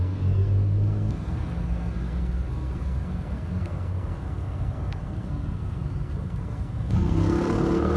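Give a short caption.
Engine of a DINA CATOSA Sansón city bus running, its low note rising and falling.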